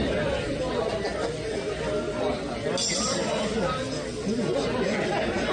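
Background chatter of a bar crowd, many voices talking at once, with a brief high clink about two and a half seconds in.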